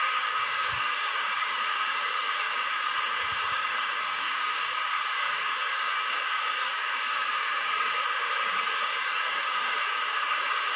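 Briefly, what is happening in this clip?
Steady, unchanging hiss like static, at an even level throughout.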